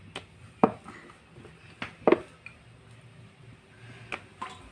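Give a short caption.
Wooden rolling pin rolling out puri dough on a round board.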